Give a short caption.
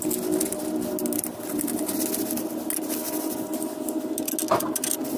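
Clicks, taps and rattles of hands working a small plastic-and-metal cabinet exhaust fan, its screws, cable and zip tie, as the fan is taken apart and flipped over to reverse its airflow. A steady low hum runs underneath.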